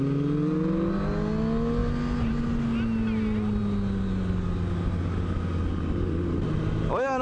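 Sport motorcycle engine accelerating, its pitch rising for about two and a half seconds, then easing off with the pitch slowly falling, heard over a steady lower drone.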